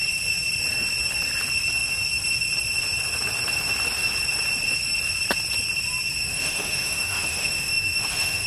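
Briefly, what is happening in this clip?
Steady high-pitched drone of forest insects, unbroken throughout.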